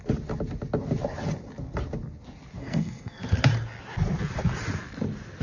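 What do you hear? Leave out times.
Irregular light knocks, clicks and rustling from hands working the black rubber condensate hoses and wiring inside a gas furnace cabinet.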